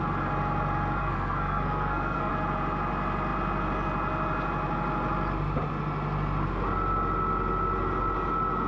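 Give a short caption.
Kubota M6060 tractor's diesel engine running steadily, heard from the operator's seat.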